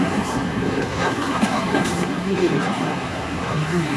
Avenue de Flandre, Paris, France - Flea market sellers [Avenue de Flandre]
Vide grenier brocante Avenue de Flandre.traveling.Pas cher.2 Euros les cds.
voix des vendeurs.Ambiance de rue.Traveling.
Walking across a Flea market Avenue de Flandre.Sellers'voices.street ambiance.Traveling.
/Binaural recording using roland cs10-em pluged into zoom h4n
19 April 2014, 13:21